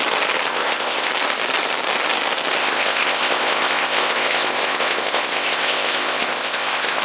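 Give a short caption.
Firecrackers going off on the ground in a loud, continuous rapid crackle.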